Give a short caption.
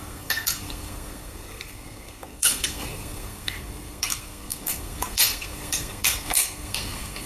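Metal hand tools and a socket clinking and knocking irregularly against steel parts while a bolt is worked into a motorcycle frame's swingarm pivot.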